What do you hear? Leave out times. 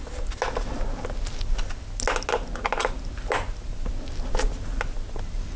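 Small, irregular clicks and ticks of a hex driver turning the bolts of a three-bolt road cleat on a cycling shoe's sole, with handling of the shoe and tools.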